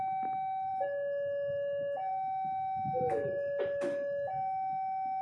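Level-crossing warning alarm sounding a two-tone 'ding-dong', alternating a higher and a lower tone about every second, which signals that a train is approaching the crossing. A few sharp knocks sound about three and a half seconds in.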